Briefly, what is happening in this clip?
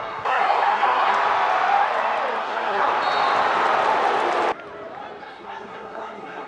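Basketball being dribbled on a hardwood court during play.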